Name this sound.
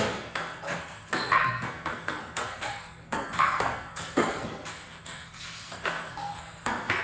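table tennis ball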